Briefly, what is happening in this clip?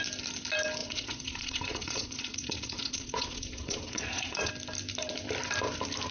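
Desi ghee sizzling in a steel pan as chopped cashews, walnuts and raisins fry in it, the first step of browning dry fruits for suji halwa. A wooden spatula stirs, scraping and tapping on the pan.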